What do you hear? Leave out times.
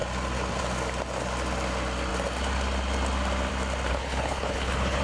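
Engine of a rough-terrain forklift running steadily under way.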